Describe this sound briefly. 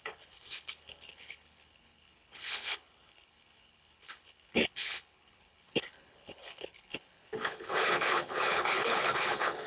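Sandpaper on a flat bar rubbed by hand over a rusty steel bayonet blade. A few light clicks come first.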